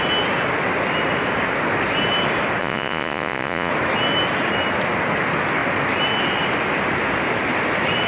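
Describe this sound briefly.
Steady rush of flowing river water.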